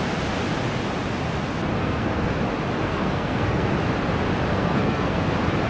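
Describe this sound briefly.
Big 7–9 ft ocean surf breaking and washing in: a steady rush of wave noise that swells and eases slightly.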